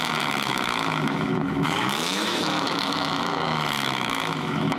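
V6 pickup truck engine running through a freshly fitted aftermarket exhaust with a resonator, revved so the exhaust note rises and falls, with one clear rev up and back down a little past two seconds in. Loud, with no drone.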